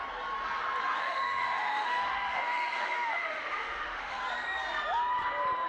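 Audience cheering and screaming, many high voices holding long calls over one another.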